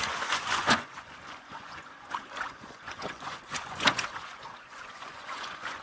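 A large snagged fish thrashing and splashing at the surface right beside the boat as it is landed, water slapping and sloshing, with a few sharp splashes or knocks, the loudest in the first second and another about four seconds in.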